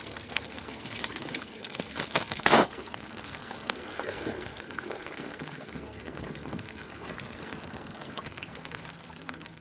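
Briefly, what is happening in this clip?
Water trickling and sloshing around the hull of a small paddle boat moving under an electric trolling motor.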